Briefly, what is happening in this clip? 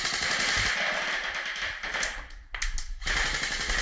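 Airsoft electric gun firing on full auto inside a corrugated steel shipping container. Short separate bursts come first.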